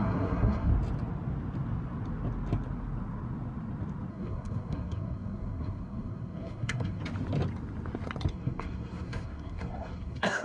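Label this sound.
hand tools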